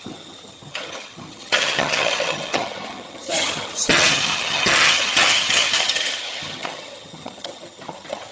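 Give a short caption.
Weightlifting gym with sudden heavy impacts and clanks from loaded barbells with rubber bumper plates.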